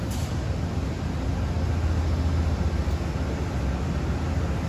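Amtrak GE P42 diesel locomotive running steadily: a constant deep drone with a hiss over it.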